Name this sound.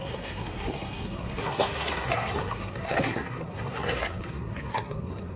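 water splashing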